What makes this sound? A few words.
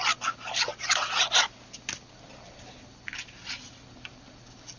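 glue bottle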